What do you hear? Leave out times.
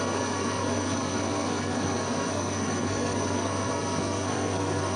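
Milling machine spindle running an end mill across steel blocks in a light facing skim cut: a steady high motor whine with cutting noise.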